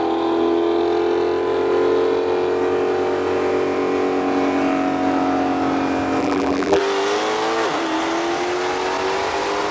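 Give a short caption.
Car engine at full throttle, its note climbing steadily through a long pull in a tall gear.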